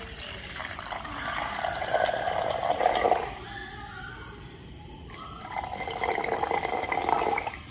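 Soda water being poured into a glass in two pours with a short pause between them, the liquid splashing and fizzing as it fills.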